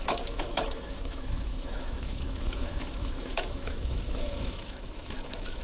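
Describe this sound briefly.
Mountain bike rolling over a rough trail, heard through an action camera's microphone: the chain and frame rattle, with sharp knocks from bumps at irregular intervals over a steady low rumble of wind and vibration on the microphone.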